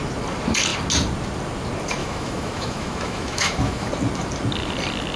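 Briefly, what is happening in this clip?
Eating sounds from a seafood boil eaten by hand.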